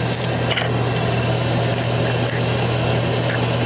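Steady low electrical hum with an even fan-like hiss from a running Amada Brevis 1212 AJ laser cutting machine and its auxiliary equipment, unchanged throughout.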